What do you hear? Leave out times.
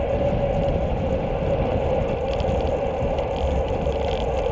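Wind rushing over the microphone of a handlebar-mounted camera on a road bike moving at speed.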